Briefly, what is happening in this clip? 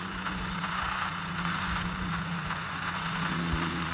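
Spirit box (Panabox) scanning: a steady wash of choppy, ratcheting radio static with a low steady hum underneath.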